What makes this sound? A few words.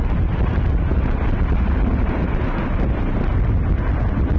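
jet aircraft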